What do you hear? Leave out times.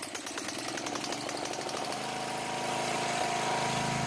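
Tecumseh engine on a mid-1980s Snapper 25066 rear-engine riding mower, with a freshly rebuilt carburetor, being started.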